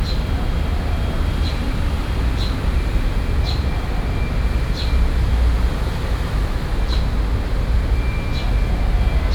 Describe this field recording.
Bird calls, Traffic noise, Very hot weather